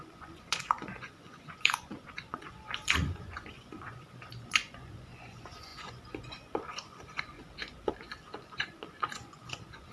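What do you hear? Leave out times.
Close-miked chewing of a soft cheese roll topped with grated cheese. It comes through as quiet, irregular mouth clicks and smacks that go on throughout.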